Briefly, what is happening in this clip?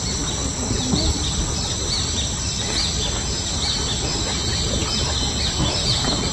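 Tropical rainforest insect chorus: several insects buzzing steadily at high pitch.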